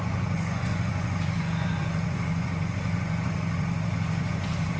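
2016 Ferrari California T's twin-turbo 3.9-litre V8 idling steadily through a muffler-delete exhaust.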